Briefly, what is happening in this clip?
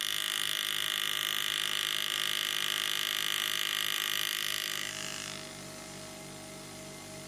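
Pneumatic engraving handpiece (air-driven graver) running as its point cuts into a nickel coin.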